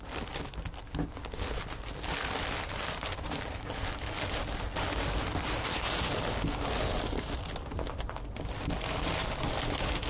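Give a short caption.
Plastic mailer bag crinkling and rustling as it is cut open with scissors and handled.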